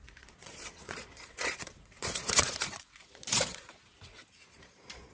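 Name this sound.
knife chopping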